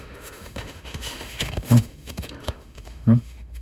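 Pokémon trading cards being handled and slid through in the hands: soft card rustling with a few light flicks, and two short vocal murmurs, one about halfway and one near the end.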